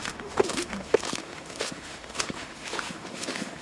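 Footsteps on rough outdoor ground: a string of short, irregular steps, with faint voices of people close by.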